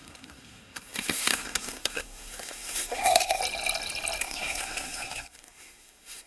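Water poured from a canteen into the aluminium base chamber of a stovetop moka pot: a splashing, gurgling fill that starts about a second in and stops abruptly about five seconds in.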